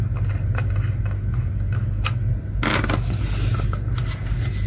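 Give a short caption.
Unpacking and handling noises: scattered sharp clicks and knocks of plastic parts.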